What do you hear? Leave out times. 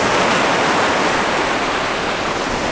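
Wash of water and waves from a passing expedition cruise ship's wake, surging several times and growing fainter as the ship moves away.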